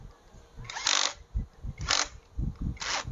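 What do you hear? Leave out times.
Handheld electric wrench run in about a dozen short bursts, its motor whine rising and falling in the longer ones, as it drives down the clutch spring bolts on a Bajaj Avenger 220's clutch pressure plate.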